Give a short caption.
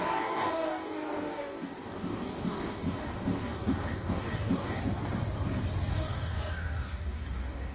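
Amtrak Cascades Talgo passenger train sounding its horn and rushing past at speed.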